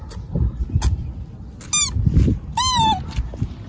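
A toddler lets out two short, high-pitched squeals, about two and three seconds in, the second rising then falling. Low rumbling and a few soft knocks run underneath.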